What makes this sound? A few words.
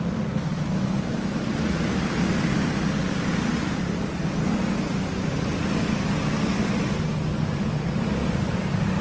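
go-kart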